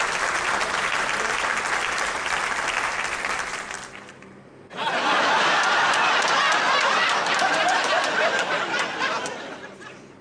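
Audience applause with laughter, in two stretches: one lasting about four seconds, then after a short gap a louder one of about five seconds.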